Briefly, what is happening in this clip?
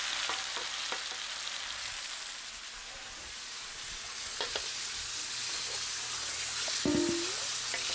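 Oxtails and caramelizing onions sizzling in a hot pot as they are stirred in with a spatula, with scattered clinks and scrapes of utensils on the pan and bowl.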